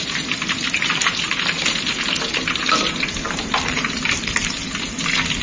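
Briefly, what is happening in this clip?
Fish frying in hot oil in a wok.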